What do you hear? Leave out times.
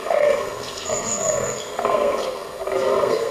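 Fallow deer buck groaning in the rut.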